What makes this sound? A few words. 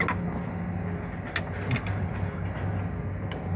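gearbox gears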